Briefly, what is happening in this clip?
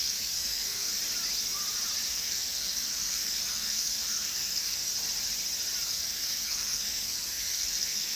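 Outdoor insect chorus.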